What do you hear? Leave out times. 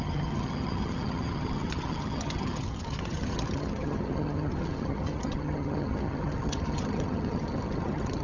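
Fishing trawler's engine running steadily with a loud low drone.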